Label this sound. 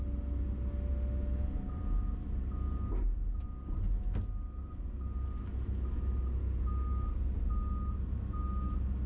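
excavator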